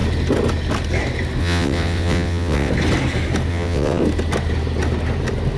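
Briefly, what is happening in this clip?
Natural-gas garbage truck engine running with a steady low hum.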